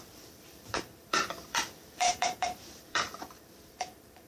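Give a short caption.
Small hard household objects being handled and set down.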